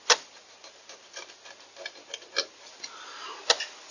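Light handling of stringy metal chips at a stopped lathe chuck: a few sharp metallic clicks, the loudest just after the start, with light scraping and rustling between.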